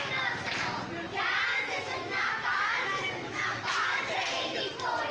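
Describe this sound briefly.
A group of schoolchildren singing together, with hand clapping.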